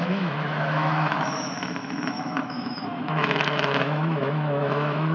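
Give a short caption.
Rally cars at full stage speed: engines revving hard through the gears as they pass.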